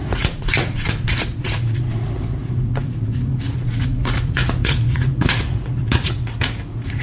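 A deck of oracle cards shuffled by hand, the cards slapping and sliding against each other in an irregular run of soft clicks.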